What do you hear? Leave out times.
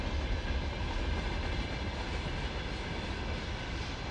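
A freight train's hopper and tank wagons rolling past close by: a steady heavy rumble of steel wheels on the rails, with faint high ringing tones above it.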